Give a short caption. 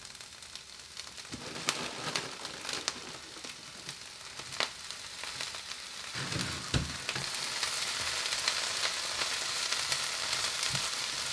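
Vegetables stir-frying in a hot frying pan, sizzling steadily while a spatula is stirred through them, knocking and scraping against the pan.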